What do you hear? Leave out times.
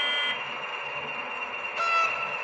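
H0-scale model of a PKP SM42 diesel shunter running slowly on the layout track with its coaches.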